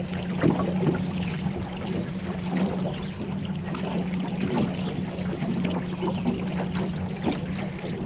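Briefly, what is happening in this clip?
Small aluminium boat underway on a lake: water lapping and splashing against the hull.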